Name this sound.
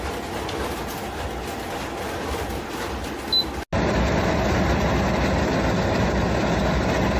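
air purifier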